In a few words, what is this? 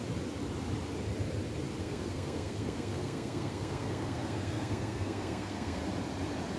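waterfall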